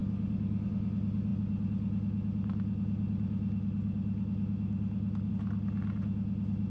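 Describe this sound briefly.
Toyota 4Runner 4.7-litre V8 exhaust through a Magnaflow 11225 muffler, idling steadily.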